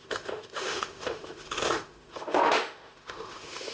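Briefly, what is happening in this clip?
Cardboard packaging being cut and torn open.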